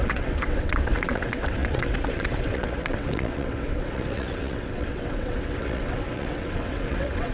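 A few people clapping by hand, a scattered patter of claps that thins out and stops about three seconds in, leaving a low steady outdoor background.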